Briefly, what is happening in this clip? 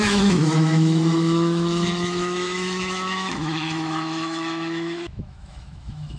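Rally car engine heard as it approaches along the stage, revving up through the gears in repeated runs.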